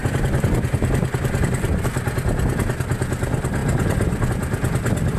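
Engine of a wooden outrigger fishing boat running steadily with a constant low rumble.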